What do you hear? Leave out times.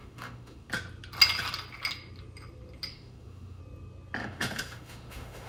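Ice cubes being taken from a glass bowl and dropped into a glass of iced coffee: a scattered series of light clinks of ice on glass.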